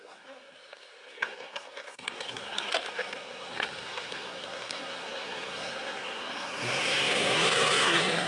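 Longboard wheels rolling fast on asphalt with wind rushing past, the noise building as the board picks up speed and joined by a steady low hum about six and a half seconds in. A few sharp clacks and knocks come before it, about one and a half to two and a half seconds in.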